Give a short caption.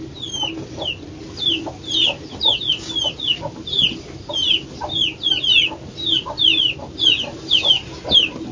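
Chickens peeping.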